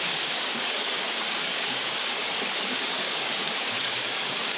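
Fast, shallow river water rushing and splashing steadily, a loud even wash with no breaks.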